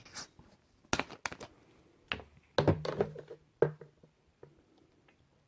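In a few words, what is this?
liquid pouring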